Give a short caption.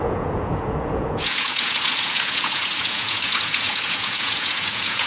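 Water running and splashing.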